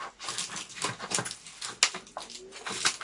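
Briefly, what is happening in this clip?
Crinkling and crackling of a Faberlic Wellness shake-mix pouch as it is handled and pulled open.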